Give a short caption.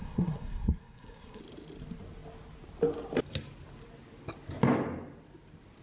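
Handling noise from a small fan-motor stator being rewound: knocks and clicks as the steel stator core and its copper coils are turned and set against the wooden bench, with light rustling of magnet wire. About five sharp knocks.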